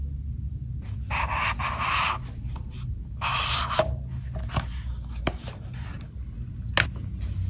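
Paperboard box packaging handled: the inner tray slides out of its sleeve in two scraping rustles, then a few light clicks and taps as the clear plastic phone case inside is lifted out and set down. A low steady hum runs underneath.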